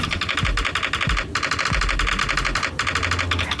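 A rapid run of simulated mechanical-keyboard key clicks, about ten a second with two brief pauses, played from a phone's speaker by an on-screen keyboard app's 'Mechanical Key Three' keypress sound as each key is tapped.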